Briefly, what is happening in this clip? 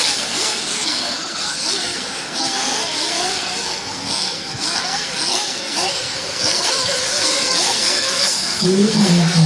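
Several 1:8 scale off-road RC buggies racing at a distance, faint. Their small motors buzz and rev up and down over and over as they accelerate and brake around the track, the rising and falling notes overlapping.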